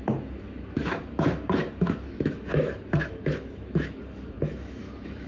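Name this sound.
cake pan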